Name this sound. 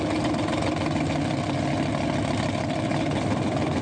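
race car engine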